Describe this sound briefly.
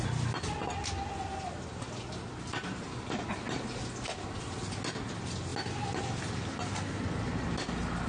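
Butcher's cleaver chopping goat leg meat on a round wooden chopping block.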